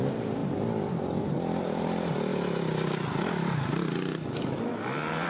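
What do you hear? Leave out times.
Dirt bike engine revving, its pitch rising and falling with the throttle.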